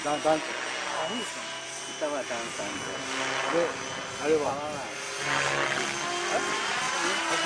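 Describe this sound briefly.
Electric radio-controlled helicopter in flight: the motor and rotor whine with several tones that slide up and down in pitch as it manoeuvres.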